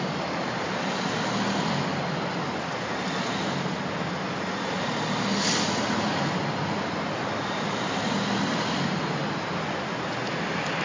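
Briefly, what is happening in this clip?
Diesel engines of heavy recovery cranes running steadily under load while they lift an overturned cement mixer truck upright.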